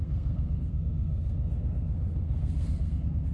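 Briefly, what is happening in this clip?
2019 Harley-Davidson Low Rider's Milwaukee-Eight 107 V-twin running at low road speed, a steady pulsing rumble.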